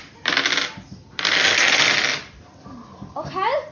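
A ring of dominoes toppling in a chain reaction on a wooden table: rapid, dense clicking clatter that comes in three waves and stops about two seconds in.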